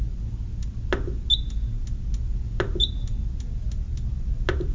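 Rain Master Eagle Plus irrigation controller beeping as a four-digit code is entered: three short high beeps about a second and a half apart, each just after a soft knock of the push-to-enter knob being pressed, with faint clicks of the knob turning in between. A steady low hum lies under it all.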